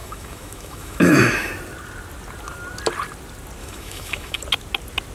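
Shallow pond water sloshing and dripping as a person wades and feels through water hyacinth by hand. There is one loud splash about a second in, then a few small drips and ticks near the end.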